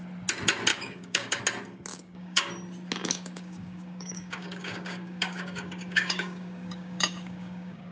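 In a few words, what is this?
metal tools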